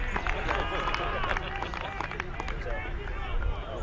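Several voices shouting and calling over one another at a football game, over a steady low rumble.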